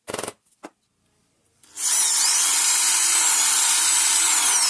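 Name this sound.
hammer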